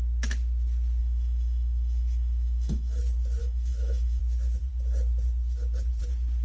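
Rag rubbing and wiping a steel motorcycle shift shaft clamped in a vise, degreasing it before welding, with a sharp click early and a light knock about two and a half seconds in. A steady low hum sits underneath.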